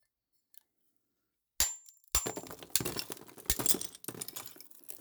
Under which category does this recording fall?
Sound effects > Objects / House appliances